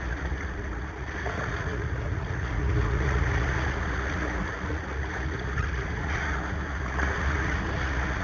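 Water churning and splashing as a hooked blue marlin thrashes at the side of the boat, over a steady low rumble from the boat and wind on the microphone.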